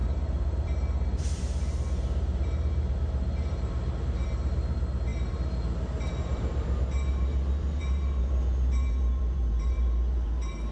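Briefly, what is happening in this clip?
Metrolink diesel locomotive running with a deep, steady rumble as the commuter train approaches.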